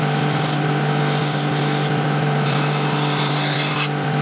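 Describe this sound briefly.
A few faint clicks and taps of hand work on a wooden board.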